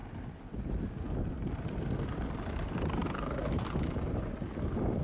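Wind buffeting the microphone, a loud uneven low rumble, with a rushing swell about halfway through.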